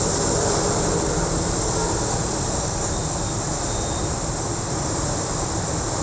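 Street traffic on a busy town road: cars and motorcycles passing. It is a steady rumble with a constant high hiss over it.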